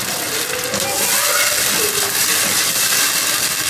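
Onion paste sizzling in hot oil in a non-stick pot as it is stirred with a silicone spatula, the water in the paste frying off. The sizzle grows louder about a second in.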